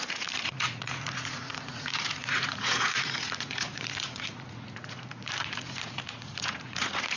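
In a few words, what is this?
plastic bag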